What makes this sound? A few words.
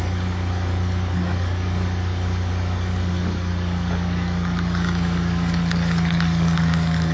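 truck engine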